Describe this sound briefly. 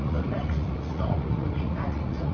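Croydon Tramlink tram heard from inside the car.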